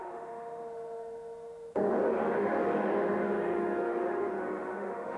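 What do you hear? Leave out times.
Gong-like metallic strikes on the soundtrack: one already ringing and slowly fading.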